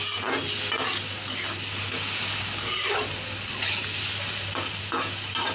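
Flat metal spatula stirring potato pieces in a karahi, with a series of short scrapes and knocks against the pan, over a steady sizzle as the potatoes are braised in spices with a splash of water.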